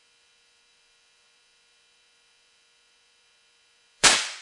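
Percussion caps on a .36-calibre three-barrelled Duck Foot volley pistol firing with no powder loaded, a single sharp crack a little over four seconds in that fades within about half a second: a cap-only test to see that fire reaches all three barrels. Before the shot, only a faint steady electrical hum.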